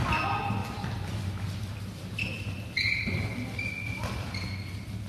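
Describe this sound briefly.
Handballs slapping into hands and bouncing on a sports hall floor.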